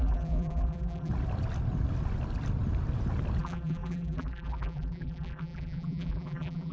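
Choppy lake water splashing and lapping close to the microphone as an inflatable kayak is paddled, many small irregular splashes over a steady low wind rumble on the microphone.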